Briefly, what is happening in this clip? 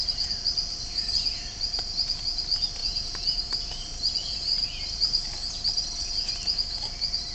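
Steady high-pitched, fast-trilling insect chorus.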